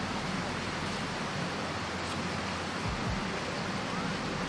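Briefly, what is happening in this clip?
Steady, even rush of water.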